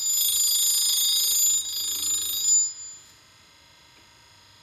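Grinding wheel of a tool and cutter grinder biting into an annular cutter tooth during a sharpening pass: a loud, high-pitched screech that lasts about three seconds and then stops sharply.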